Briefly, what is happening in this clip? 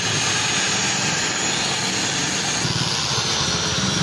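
Electric angle grinder running under load, grinding inside a worn steel pin bore of a crane boom stick to bring welded build-up down to size in place of line boring.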